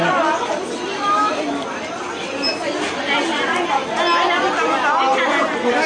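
Indistinct chatter of several people talking at once, with voices overlapping.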